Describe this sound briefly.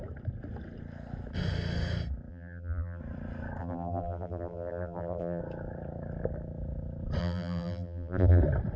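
Underwater sound of a scuba diver's regulator.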